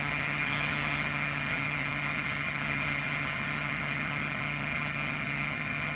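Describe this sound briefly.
Diesel engine of a 1997 Ford 9500 boom truck, a Caterpillar, idling steadily, with a steady high whine over the engine note.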